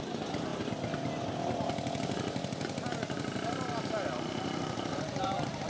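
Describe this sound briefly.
A classic motorcycle engine running steadily with an even, rapid beat, under the chatter of a crowd of people.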